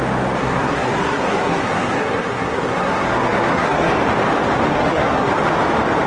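Road traffic: a steady rush of passing cars, growing a little louder partway through.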